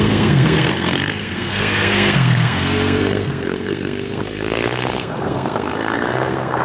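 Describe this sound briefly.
Dirt bike engine revving hard as the bike laps a track, its pitch climbing and falling again and again as it accelerates and backs off, growing louder and fainter as it comes near and goes away.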